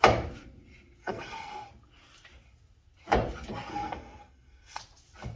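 Two sharp metal clunks about three seconds apart, each followed by about a second of scraping and rattling, as RCV axle parts are worked by hand into a GM Dana 44 steering knuckle; a few lighter knocks follow near the end.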